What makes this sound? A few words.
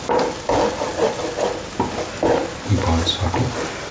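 spoon stirring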